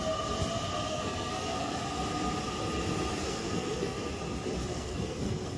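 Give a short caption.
JR Kyushu 813 series electric train pulling out and gathering speed.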